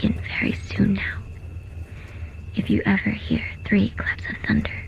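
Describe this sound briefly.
Whispered speech: a low, breathy voice talking in short phrases over a phone line, with a low steady hum underneath.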